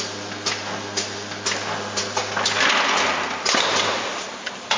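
Aluminium foil rewinding machine running its automatic labeling cycle: sharp mechanical clicks about twice a second over a steady motor hum, which stops about three seconds in and is followed by a spell of hiss.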